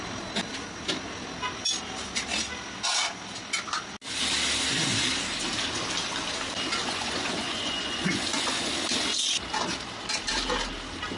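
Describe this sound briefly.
A spatula scrapes and knocks against an aluminium pot as chicken pieces are turned in gravy.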